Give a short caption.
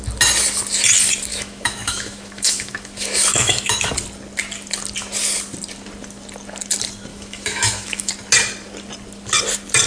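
Metal spoon and fork clinking and scraping against plates while eating noodles and rice, in many short irregular clicks, over a steady low hum.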